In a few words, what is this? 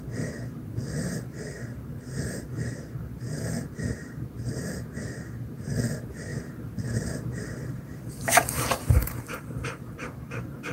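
dog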